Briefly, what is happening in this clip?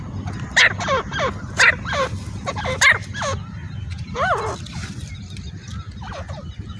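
Grey francolin calling loudly.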